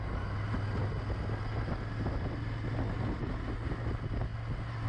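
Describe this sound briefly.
Royal Enfield Interceptor 650's parallel-twin engine running under way, heard from the rider's seat.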